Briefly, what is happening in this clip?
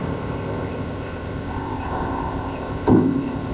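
Racquetball impacts in an enclosed court, each with a short echo.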